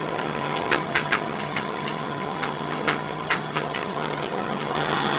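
Snack shape-cutting machine running: a steady motor hum with irregular sharp clicks and taps.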